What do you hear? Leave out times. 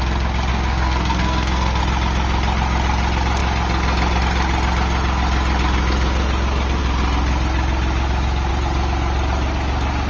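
New Holland 3630 tractor's three-cylinder diesel engine running steadily at low revs while the tractor moves slowly.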